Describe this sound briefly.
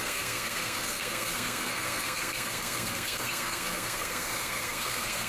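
Heavy tropical rain falling, a steady hiss of water.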